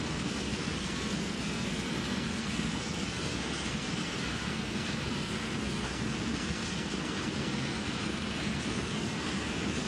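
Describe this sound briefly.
Long freight train of covered sliding-wall wagons rolling past, wheels running steadily on the rails.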